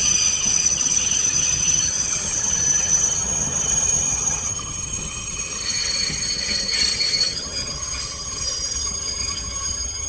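Passenger train's steel wheels squealing on the rails in several steady high-pitched tones over a low running rumble. The rumble fades in the second half as the train slows toward a stop.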